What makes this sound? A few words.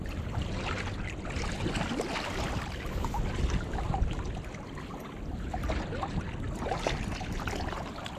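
wind and water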